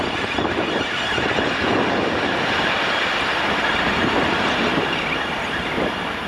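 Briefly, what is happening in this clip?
Diesel locomotive-hauled passenger train running slowly over the station approach pointwork, a steady, even noise of engine and wheels on rail.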